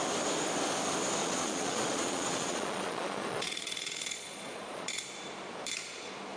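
Pneumatic rivet gun on aircraft sheet metal: a steady hiss with a high whine for about three seconds, then a short burst of rapid hammering about three and a half seconds in, followed by two brief blasts.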